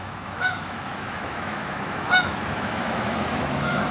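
A goose honking: two short, loud honks a little under two seconds apart, and a fainter call near the end, over a steady low background hum.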